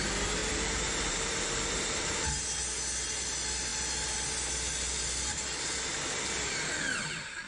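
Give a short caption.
Evolution 165 mm TCT multi-material circular saw motor starting.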